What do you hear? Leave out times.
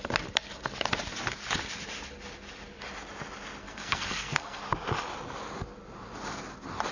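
Handling noise: irregular taps, clicks and short rustles, like paper and a sticker sheet being handled close to the microphone, over a faint steady hum.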